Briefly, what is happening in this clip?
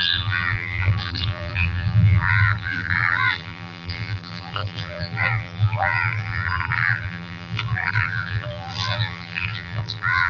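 Crows cawing repeatedly, faint, short calls scattered throughout.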